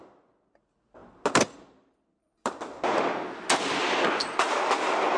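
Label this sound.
rifle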